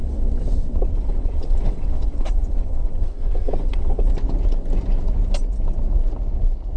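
Inside an off-road 4x4's cab: steady low engine and road rumble as it drives slowly over a rough sandy, stony track, with a few sharp clicks and rattles from the jolting vehicle.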